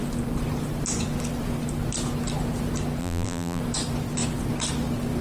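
Close-miked eating of fried food: irregular sharp mouth clicks and smacks from chewing, about two a second, over a low steady hum.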